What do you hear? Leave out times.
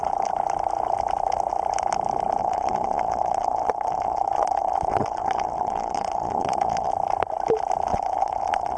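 Underwater sound picked up by a camera: a steady muffled rush of water with many scattered clicks and crackles.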